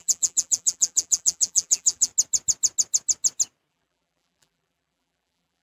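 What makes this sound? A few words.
nuthatch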